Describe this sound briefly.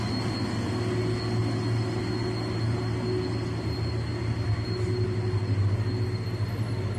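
Hino 500 heavy truck's diesel engine pulling uphill past close by: a steady, loud drone with a faint high whine.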